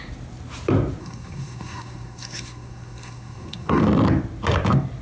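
Plastic model horse knocking against a tile floor as it is handled and picked up: one sharp knock about a second in, a louder knock with a short scrape just before four seconds, and a softer one about a second later.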